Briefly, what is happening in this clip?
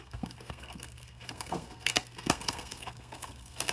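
A cardboard trading-card blaster box being unwrapped and opened by hand: its plastic wrap crinkling and tearing, with irregular sharp clicks and scrapes of the cardboard as the flap is pulled open.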